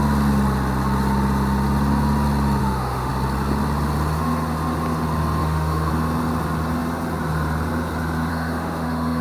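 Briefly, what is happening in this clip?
Kubota M6240SUH tractor's diesel engine working under load as it pulls a rotary tiller through flooded paddy mud.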